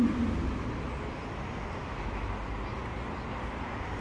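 Street traffic noise from cars passing on a city street, a steady low rumble. A brief low sound that falls in pitch comes right at the start.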